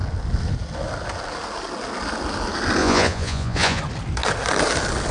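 Skateboard wheels rolling over rough asphalt and concrete, a steady rumble, with a few sharp clacks of the board and trucks around the middle as the skater rides the bank and comes back down.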